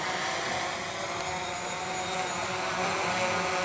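Steady outdoor background noise: an even, hiss-like rush with faint held tones over it. No distinct event stands out.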